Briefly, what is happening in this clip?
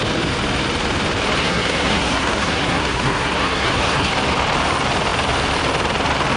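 Helicopter taking off and flying overhead.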